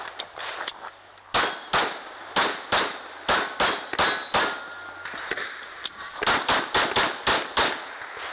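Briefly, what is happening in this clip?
Glock 34 9mm pistol fired in fast strings.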